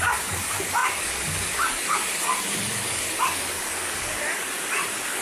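Steady rush of water running over the rocks of a small creek, with about eight short, faint yelps scattered through.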